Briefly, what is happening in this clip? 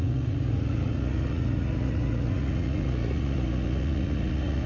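Can-Am Outlander ATV engine running steadily while the quad is ridden along a trail, its engine note shifting slightly in pitch.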